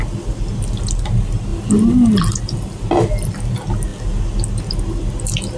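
Thick flour-and-milk sauce being poured from a jug over chicken and potatoes in a glass baking dish: a soft, faint pour with small drips and splats, and a light knock about three seconds in.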